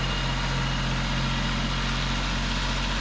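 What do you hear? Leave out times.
Kubota compact tractor's diesel engine running at a steady speed while the tractor carries a log in its front-loader grapple.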